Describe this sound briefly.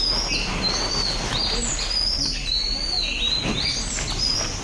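Birds chirping.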